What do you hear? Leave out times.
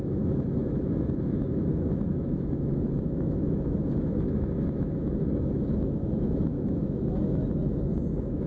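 Steady low rumble inside a jet airliner's cabin as the plane rolls along the runway, engine and wheel noise together.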